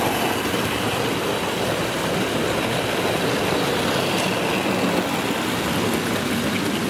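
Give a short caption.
OO gauge model train, a streamlined model steam locomotive with coaches, running along the track close by, over the steady hubbub of a crowded exhibition hall.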